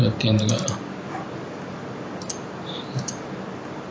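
Computer mouse and keyboard clicks: a few in the first second, one about halfway, then a quick double click near the end. A brief low murmured voice in the first second.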